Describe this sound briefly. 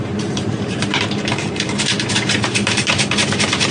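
Toothbrush bristles scrubbing a tackle box tray wet with degreaser to loosen rust stains and crud: quick, rapid scratchy strokes in several bouts with short easier stretches between.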